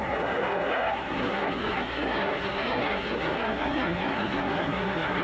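Jet roar of an F-4 Phantom's twin J79 turbojets as the fighter passes low overhead, a steady, rough, crackling rumble.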